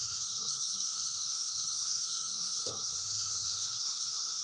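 A chorus of cicadas giving a steady, high-pitched buzzing drone that does not let up.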